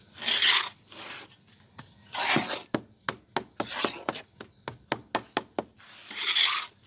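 Small hand trowel digging and scraping into a heap of dry, lumpy red soil, in several rasping scrapes with short sharp clicks between them as it knocks against clods and grit.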